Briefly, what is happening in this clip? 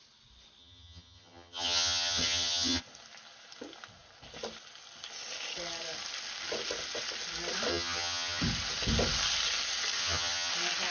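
Rooster meat frying in hot oil in a metal karahi.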